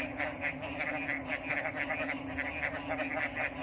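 A chorus of frogs calling: a rapid string of short croaks, several a second, overlapping one another, with a steady high-pitched whine behind them.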